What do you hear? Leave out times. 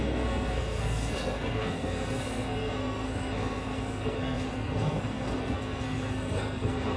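Diesel railcar running along single-track line, heard from inside at its rear end: a steady low engine drone under wheel-on-rail noise.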